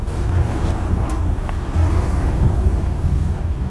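Steady low rumble with a faint hiss inside a parked minivan's cabin, with a few faint clicks and rustles.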